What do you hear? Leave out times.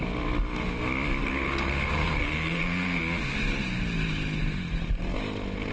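Dirt bike engine heard close up from the bike being ridden, revving up and down on a dirt trail.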